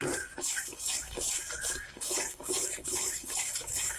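Spoon stirring thick, bubbling gram-flour batter for Mysore pak in a metal pan, a soft wet scraping that repeats about three times a second, with one clink of the spoon against the pan just after the start.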